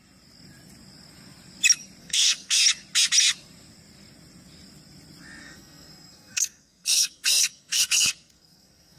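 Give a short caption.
Male black francolin (kala teetar) calling.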